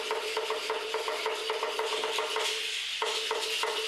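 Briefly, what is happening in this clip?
Hand rattles shaken steadily by Aztec dancers, a dense, continuous rasping shake. A steady mid-pitched tone runs underneath it and drops out briefly many times.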